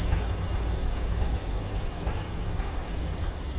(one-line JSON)
{"title": "Entoto, Addis-Abeba, Oromia, Éthiopie - forestfish", "date": "2011-11-13 15:43:00", "description": "Eucalyptus trees on the hills of Entoto(ge'ez : እንጦጦ)\nreaching for the forestfish", "latitude": "9.09", "longitude": "38.76", "altitude": "2883", "timezone": "Africa/Addis_Ababa"}